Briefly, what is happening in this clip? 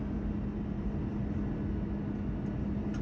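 Airbus A320 cabin noise on landing approach: the steady rush of the jet engines and airflow, with a steady low hum under it and a few faint ticks.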